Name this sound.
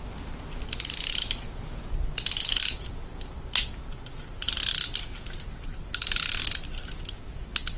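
ratchet wrench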